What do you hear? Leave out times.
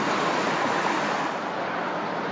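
Steady hiss of distant road traffic.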